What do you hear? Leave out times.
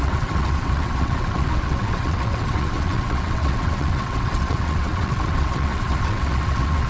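Vintage farm tractor engines running steadily close by, a constant low rumble with a thin steady whine over it.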